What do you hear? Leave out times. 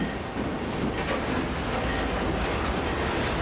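Freight train of loaded center-beam flatcars rolling past: a steady rolling noise of steel wheels on the rails, with a few clicks mixed in.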